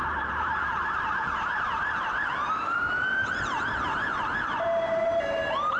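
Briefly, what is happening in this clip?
Two UK fire engine sirens over traffic noise.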